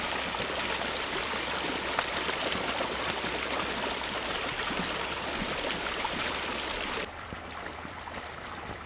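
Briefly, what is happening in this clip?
Shallow river water rushing steadily over rocks in small rapids, close to the microphone.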